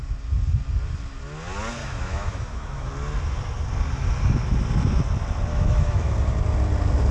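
Snowmobile engines: a steady low rumble, with an engine revving up and down about one and a half seconds in and again near the end, growing louder as a second snowmobile comes close.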